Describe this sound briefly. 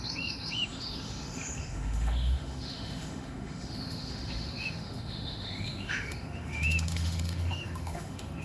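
Small songbirds chirping and singing outdoors, with short repeated chirps and quick trills throughout.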